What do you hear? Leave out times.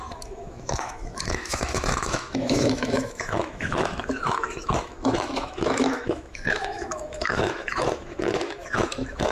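Close-up crunching and chewing of frozen purple-coloured ice as chunks are bitten off, many crisp crunches in quick succession.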